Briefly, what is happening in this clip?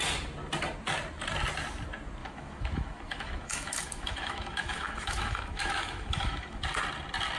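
Small hard-plastic toy figurines and a plastic toy jet clicking and clattering against each other and a plastic basket as they are handled and scooped up by hand. Irregular clicks.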